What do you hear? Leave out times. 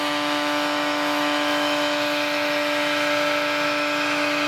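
A robot-held PushCorp spindle machining down a weld bead inside a steel pipe.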